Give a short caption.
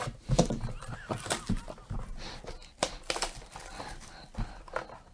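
A trading-card blaster box handled and opened by hand: irregular crinkling, scraping and tearing of its plastic wrap and cardboard.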